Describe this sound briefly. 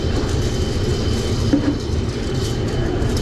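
Electric drain-cleaning machine running steadily, its spinning steel cable rattling as it is worked into a grease-clogged floor drain line.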